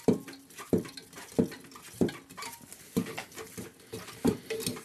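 Repeated metallic clicks, about one every two-thirds of a second, each with a short ring, as a screwdriver works at a suspension spring inside an opened refrigerator compressor.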